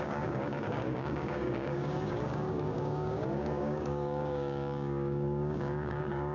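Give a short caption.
Motorcycle engines held at high revs while spinning their rear tyres in burnouts, a loud steady engine note that wavers in pitch a couple of times as the throttle changes.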